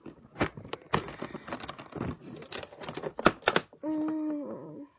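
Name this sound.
makeup cases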